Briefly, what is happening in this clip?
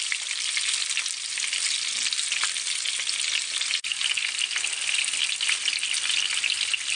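Skin-on fish pieces frying in hot oil in a pan.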